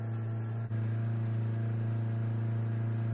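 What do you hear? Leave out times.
Compact tractor engine running steadily while its backhoe drags dirt back into a trench.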